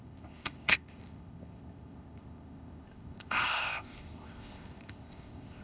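Two sharp plastic clicks about half a second in, the second louder, as a plastic shaker bottle's flip cap is snapped shut. A brief rushing noise, about half a second long, follows a few seconds later.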